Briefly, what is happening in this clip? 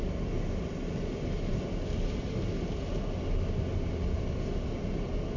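Inside a Chery Tiggo 7 Pro driving on a rain-wet road: steady engine hum with tyre and road rumble.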